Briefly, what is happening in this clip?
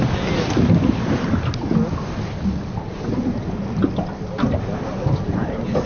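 Wind rumbling on the microphone on an open boat on the water.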